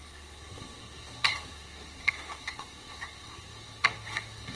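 Scattered light clicks and taps of a Hawken rifle's steel barrel being pressed and seated into its wooden stock, the sharpest about one and a half seconds in and another about four seconds in, over a low steady hum.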